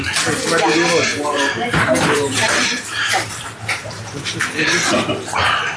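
People talking, with a few short sharp clicks or knocks among the voices.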